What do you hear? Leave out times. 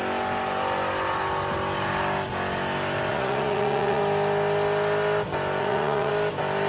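Chevrolet El Camino's engine held at high revs through a long burnout.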